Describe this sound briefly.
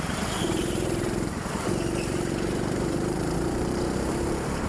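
Junior go-kart engine running hard on a lap, heard from on board, its revs repeatedly rising and falling as it accelerates and slows for corners.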